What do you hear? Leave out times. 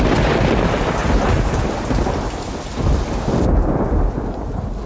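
Heavy rain falling steadily, with thunder.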